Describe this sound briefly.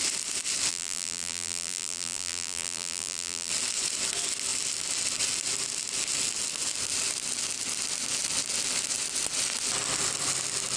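Electric arc welding.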